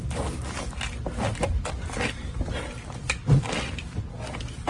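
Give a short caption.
Movement sounds from stick-fighting drills: a string of short rustles and swishes as a Kali stick is drawn and swung and feet shift on grass and dry leaves, over a low steady rumble.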